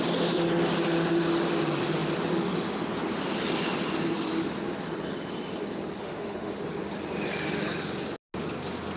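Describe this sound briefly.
A motor vehicle's engine running, with road noise.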